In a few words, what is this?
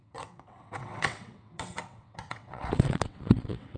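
spring catch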